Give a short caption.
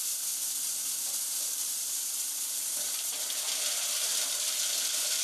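Engine-driven 8 hp chopper machine running under load as material is fed through it, a steady high-pitched rushing noise of the blades and chopped material blowing out of the chute.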